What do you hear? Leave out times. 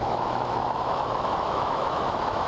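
Westfield sports car driven at speed on a wet track, heard onboard.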